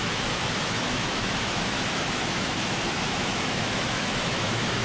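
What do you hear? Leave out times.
Waterfall pouring into a pool: a loud, steady rushing noise.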